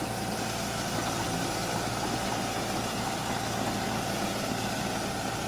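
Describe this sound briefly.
Hitachi hydraulic crawler excavator's diesel engine running steadily as the machine travels on its tracks over wet ground.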